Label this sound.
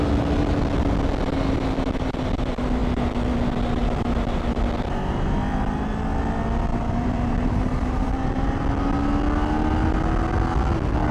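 motorcycle engine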